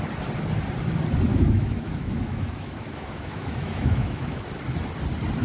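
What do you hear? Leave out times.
Steady rain falling on a garden and tiled yard, an even hiss.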